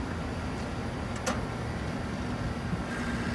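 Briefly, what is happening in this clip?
Trane heat pump outdoor unit running with a steady hum.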